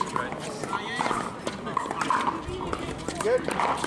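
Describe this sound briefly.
Pickleball paddles striking the hollow plastic ball in rallies on this and neighbouring courts, a string of sharp pocks, over a murmur of voices.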